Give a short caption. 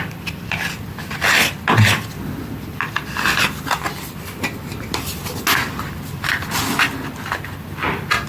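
Metal putty knife scraping and tapping on a gypsum cornice as joint compound is spread and smoothed into the corner joint: irregular short scrapes and clicks.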